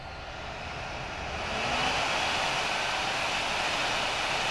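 Radial blower fan of a Sapphire Radeon HD 5870 graphics card spinning up to 100% speed. It is a rushing whoosh that rises over about the first two seconds, then holds steady and loud at full speed.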